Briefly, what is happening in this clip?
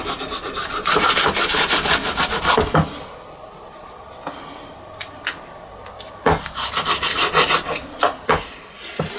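A knife scraping and cutting through a sheet of dough on baking paper over a wooden cutting board: stretches of rasping strokes with scattered sharp taps.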